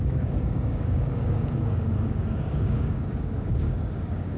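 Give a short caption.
Car engine and road noise from a moving car: a steady low hum whose pitch drifts slightly as the engine speed changes.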